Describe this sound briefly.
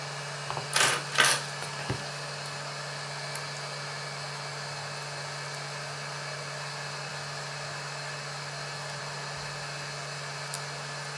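Hot air rework station's blower running steadily, a low hum under an airy hiss.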